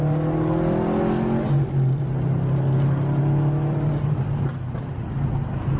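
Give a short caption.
2013 Subaru WRX STI's turbocharged flat-four with an aftermarket exhaust, heard from inside the cabin, accelerating hard in a short pull.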